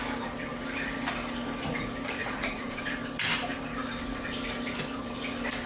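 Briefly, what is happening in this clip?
Milk being poured from a plastic gallon jug into a pot: a faint trickling pour over a steady low hum.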